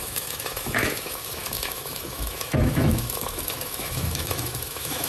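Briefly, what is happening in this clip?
Minced meat sizzling with onions in a frying pan while being stirred.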